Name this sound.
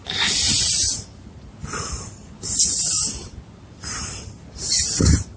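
dog breathing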